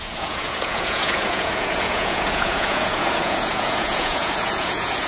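Thin second-pressed coconut milk pouring in a steady stream into hot oil and frying onions, tomatoes and spices in a large pan, with a continuous rushing, sizzling hiss that gets a little louder about half a second in.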